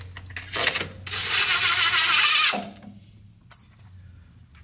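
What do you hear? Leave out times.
Cordless impact driver on a light setting running in the T30 bolts of a Ford 5R55W transmission's solenoid pack.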